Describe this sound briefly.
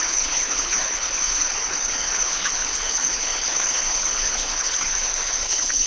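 Steady high-pitched chorus of cicadas.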